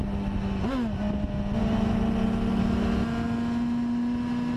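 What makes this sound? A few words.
motorcycle engine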